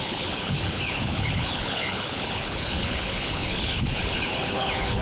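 Outdoor rural ambience: small birds chirping faintly over a low, uneven rumble. A faint steady hum comes in about two-thirds of the way through.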